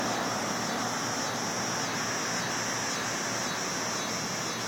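Insects calling: a high trill pulsing in even beats a little under twice a second, over a steady hiss of outdoor background noise.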